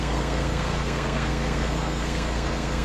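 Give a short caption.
Gas pressure washer with a 209cc engine running steadily under a constant hiss of high-pressure water spraying onto concrete.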